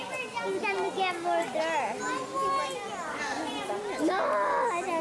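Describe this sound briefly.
Visitors' voices chattering, with children's high-pitched voices calling out and exclaiming over one another.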